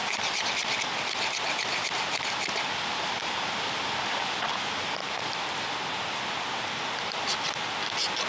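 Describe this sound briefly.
Steady rushing of running water throughout.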